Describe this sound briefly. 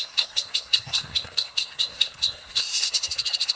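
Songbird masteran (training) recording: a bird singing fast high-pitched trills and rapidly repeated chattering notes in long unbroken phrases.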